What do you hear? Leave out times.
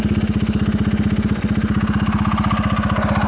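Yamaha Warrior 350 ATV's single-cylinder four-stroke engine running steadily at idle close by, an even rapid putter that holds one pitch.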